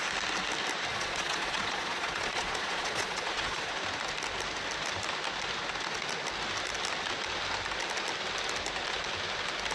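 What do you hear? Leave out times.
HO-scale model trains rolling across a model truss bridge: a fast, dense clatter of small metal wheels over the track.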